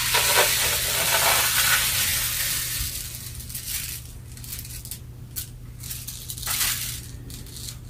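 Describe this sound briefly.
Homemade cardboard-tube rain stick tipped slowly: rice grains sliding down the tube and striking the paper over the ends in a soft rushing patter like falling rain.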